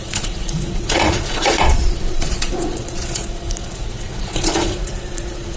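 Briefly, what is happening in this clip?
Fried pakoras dropped one at a time into simmering kadhi (yogurt and gram-flour curry) in a pan, landing with a few soft plops.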